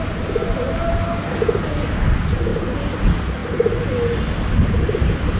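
A pigeon cooing in a string of short, low, repeated calls, over a steady low rumble of city traffic and wind.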